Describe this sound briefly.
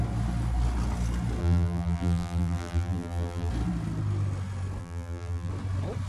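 Boat's outboard motor running steadily at trolling speed, with indistinct voices over it.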